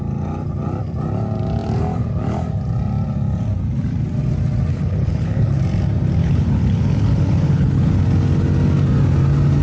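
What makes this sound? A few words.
vehicle engine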